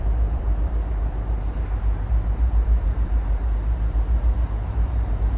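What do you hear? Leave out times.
Class 170 Turbostar diesel multiple unit approaching slowly.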